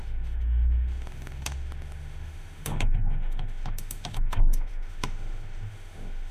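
Scattered, irregular clicks from a computer mouse and keyboard as mesh edges are selected one by one in 3D modeling software, over a low steady hum.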